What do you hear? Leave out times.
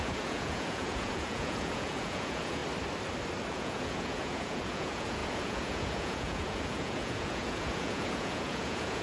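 Indus River in flood, fast muddy water rushing past in a steady, unbroken wash of noise.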